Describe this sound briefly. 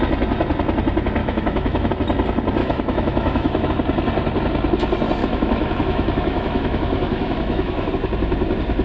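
UH-1 Huey helicopter flying low overhead, its two-blade rotor beating in a rapid, steady chop.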